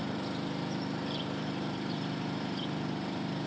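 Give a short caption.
Steady drone of a running motor.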